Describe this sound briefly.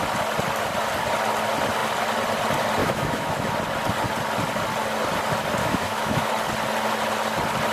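A steady machine-like hum and hiss with a constant tone, continuous throughout, with irregular short clicks and mouth noises of eating by hand over it.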